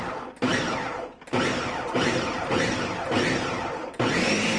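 Countertop blender pulsed in short bursts, its blades chopping boiled chicken breasts into shreds. Each pulse starts abruptly and fades as the motor is released, several times over.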